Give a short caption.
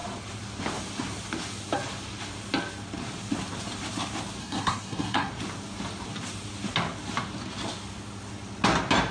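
Sliced onions sizzling as they caramelize in a large stainless steel pot, stirred with a wooden spoon that scrapes and knocks against the pot now and then.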